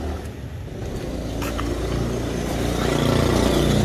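A vehicle engine running at low speed, its sound growing steadily louder through the second half.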